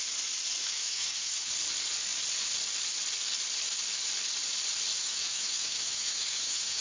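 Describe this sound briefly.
Green chillies and chopped tomatoes frying in hot oil in a nonstick pan, a steady sizzle.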